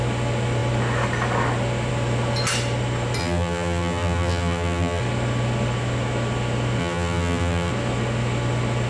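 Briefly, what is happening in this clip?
A steady low electrical hum with a few light metal clicks.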